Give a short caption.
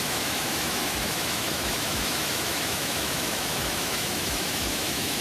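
Small waterfall cascading over boulders in a mountain stream: a steady rushing of water.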